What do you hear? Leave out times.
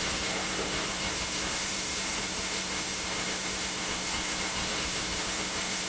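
Steady electrical hum and buzz on the recording, many even tones stacked over a light hiss, at a constant level.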